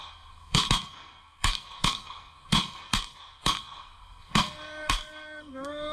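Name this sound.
revolver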